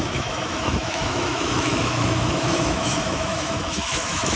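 Steady road traffic noise, with a vehicle engine running a little louder around the middle.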